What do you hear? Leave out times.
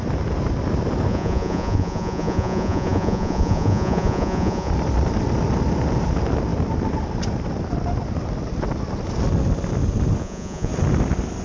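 Go-kart engine running hard, heard from the driver's seat over heavy wind noise on the microphone, its pitch dipping and climbing again as the kart brakes and accelerates through the corners.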